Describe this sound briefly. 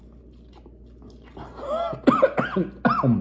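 Chewing a mouthful of egg roll with faint mouth clicks.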